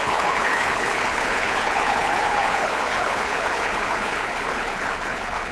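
Large audience clapping, a steady wash of applause that tapers off near the end.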